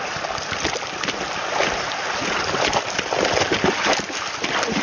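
Fast, shallow river current rushing over a gravel bed, with scattered small splashes as a hooked rainbow trout thrashes in the shallows beside a landing net.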